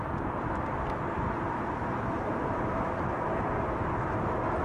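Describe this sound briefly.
Boeing 787-9 Dreamliner on approach with its landing gear down.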